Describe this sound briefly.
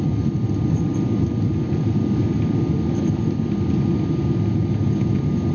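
Steady low rumble of cabin noise inside a Boeing 777-300ER airliner on its landing approach, engines and rushing air with a faint steady whine on top.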